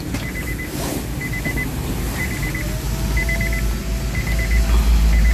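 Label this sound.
car chime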